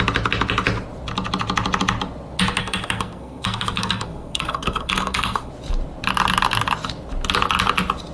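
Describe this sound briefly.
Typing on a full-tuned Marspro MK3 mechanical keyboard with Krytox-lubed Cherry MX Speed Silver linear switches.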